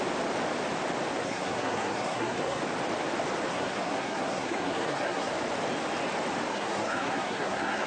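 River water rushing steadily past the bank, a continuous even rush.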